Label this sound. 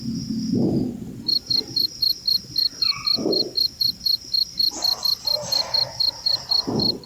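cricket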